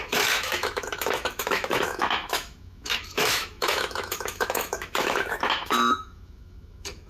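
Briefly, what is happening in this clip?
Balls clattering and rattling through a Taiyo Challenge coin-operated ball game, with a rapid run of sharp knocks.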